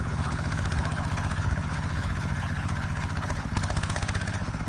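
Single-cylinder diesel engine of a walk-behind tractor converted to a ride-on 4x4, running steadily under load with a rapid even chugging as it pulls a three-disc plough through dry soil. It grows a little fainter towards the end as the tractor moves away.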